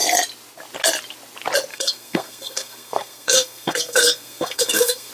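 A person gulping down a glass of drink in one go, swallowing in a steady run of gulps about two a second.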